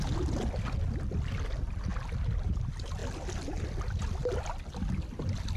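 Wind buffeting a microphone mounted low on a boat's side, with choppy river water slapping against the hull. The sound cuts off abruptly near the end.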